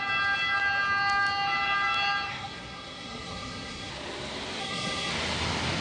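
A SEUS 118 medicalised ambulance's two-tone siren sounds loudly, stepping between two pitches, for about three seconds and then cuts off. A car then passes on the street, its noise swelling and fading.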